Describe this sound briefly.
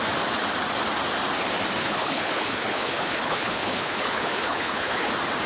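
The Housatonic River running fast over rapids: a steady, unbroken rush of white water.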